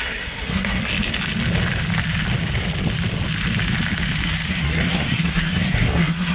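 Mountain bike rolling along a gravel forest trail, heard through a handlebar-mounted camera: a steady low rumble of knobby tyres and frame vibration, which grows louder about half a second in.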